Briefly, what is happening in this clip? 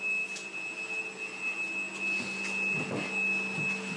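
A 2002 Volvo S80 giving off a steady, high-pitched whistle while the engine is switched off.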